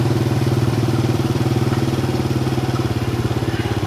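Small motorcycle engine running steadily as the bike rolls along at a low, even speed.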